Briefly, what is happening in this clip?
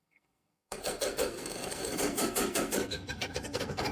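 Rapid rasping, scratching strokes of metal being worked on a small steel pin clamped in a vise.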